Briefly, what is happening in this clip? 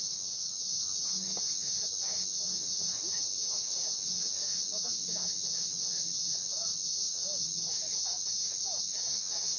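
A steady, high-pitched chorus of insects that runs without a break.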